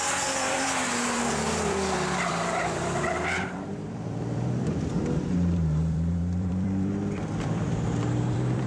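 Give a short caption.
Turbocharged RB30 straight-six in a Holden Torana revving hard while the rear tyres squeal and skid in a burnout, heard from inside the car.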